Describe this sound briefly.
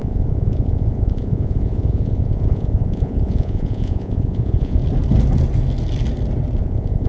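Steady low rumble of a car driving, with tyre and engine noise heard from inside the cabin.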